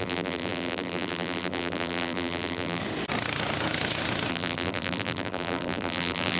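Motorcycle engines running at road speed with steady wind rush and rumble on the microphone, heard from a moving motorcycle. A brief dip and click about three seconds in.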